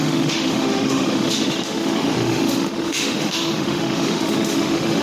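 A steady machine drone with a low held tone, broken by a few short sharp clicks.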